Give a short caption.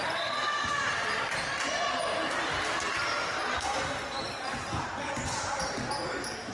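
Basketball dribbled on a hardwood gym floor during a game, with short high sneaker squeaks and players and spectators calling out indistinctly, echoing in a large gym.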